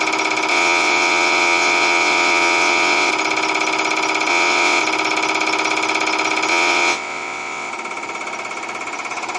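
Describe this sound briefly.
CR966 common rail injector test bench running a measuring-cup test: the bench's motor-driven high-pressure pump and the injector firing into the measuring cup make a steady machine hum with a high steady tone.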